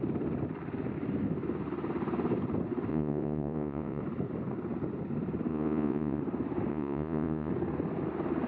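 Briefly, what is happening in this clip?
A Coast Guard helicopter flying nearby, its rotors and engine making a steady, loud noise.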